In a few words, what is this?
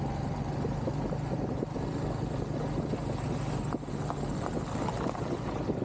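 motorcycle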